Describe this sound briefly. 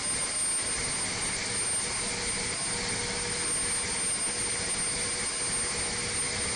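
Detroit Diesel Series 60 inline-six turbo diesel running at full throttle and full load on an engine dynamometer, held steady at about 2,000 rpm and some 600 hp. A loud, even roar with a steady high whine over it.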